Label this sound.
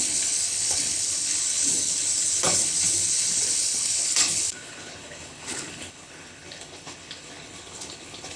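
boiling curry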